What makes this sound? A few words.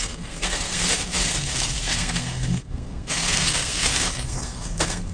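plastic bag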